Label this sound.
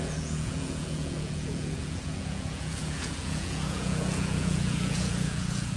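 vehicle engine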